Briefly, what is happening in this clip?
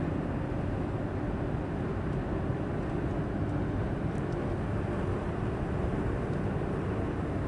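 Portable fire pump's engine running steadily under load while it drives a long-range water stream, with a continuous rushing noise from the jet.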